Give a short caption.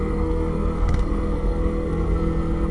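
Motorcycle engine running at a steady speed, with wind rumbling on the microphone.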